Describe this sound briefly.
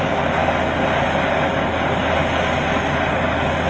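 Handheld gas torch burning with a steady rushing flame, heating aluminum up to brazing temperature for a flux-cored aluminum rod.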